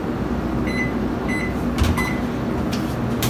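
GE over-the-range microwave oven being set: two short keypad beeps, then about three seconds in it starts up with a few clicks and a steady low hum as it begins heating.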